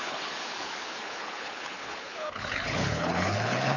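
Steady rush of a mountain waterfall. After a cut about two and a half seconds in, a rock-crawling pickup truck's engine revs up under load as it climbs a rock ledge, its pitch rising and then holding.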